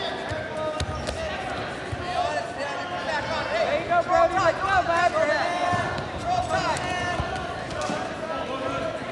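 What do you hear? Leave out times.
Spectators and coaches talking and calling out over each other at a wrestling match.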